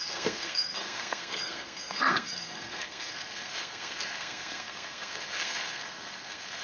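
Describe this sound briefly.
Three-week-old Old English Sheepdog puppies playing in shredded-paper bedding: steady rustling and scuffling of the paper.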